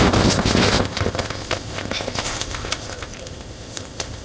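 Plastic packaging of sliced turkey crinkling and crackling as it is opened, densest and loudest in the first second, then a few sparser crackles.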